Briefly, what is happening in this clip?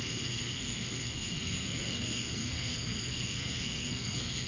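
Night-time insect chorus.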